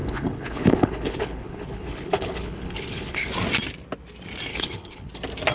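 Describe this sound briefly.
A few light knocks.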